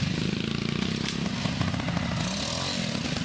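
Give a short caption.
Vintage trials motorcycle engines running and revving through a trials section, the pitch rising and falling with the throttle.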